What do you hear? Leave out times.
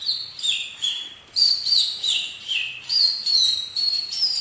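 A person whistling an imitation of a bird's call.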